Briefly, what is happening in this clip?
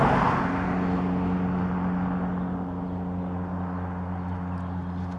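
Level crossing warning bell ringing steadily while the barriers are down.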